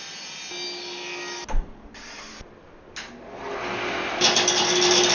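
Wood lathe spinning a hardwood blank while a hand-held turning tool cuts into it, a steady scraping cut over the machine's hum that gets louder about four and a half seconds in. Before that come shorter spells of shop-machine noise, with a loud knock about one and a half seconds in.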